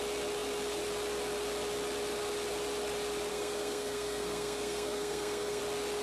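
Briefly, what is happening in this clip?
Table saw running with a steady whine.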